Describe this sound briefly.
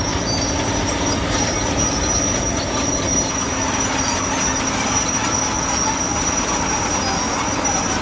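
John Deere 9660 CTS combine running steadily while harvesting rice: an even machine drone with a thin, high-pitched whine held over it.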